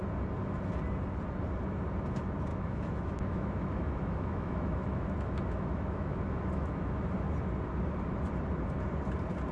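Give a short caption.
Steady airliner cabin noise of an Embraer E195 in cruise: the constant roar of its turbofan engines and the airflow over the fuselage, heard from inside the cabin, with a few faint clicks.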